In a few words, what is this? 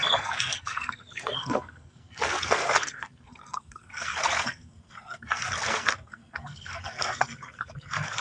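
water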